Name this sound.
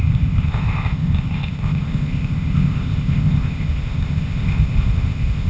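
boat engine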